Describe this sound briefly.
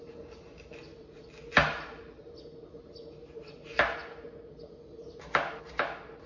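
Kitchen knife cutting through raw peeled potato and knocking on a chopping board while dicing it into cubes.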